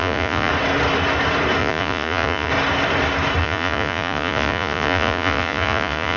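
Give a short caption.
Line-shaft-driven engine lathe turning a metal bar held in its chuck, the tool cutting steadily over a continuous clatter of gearing and running belts.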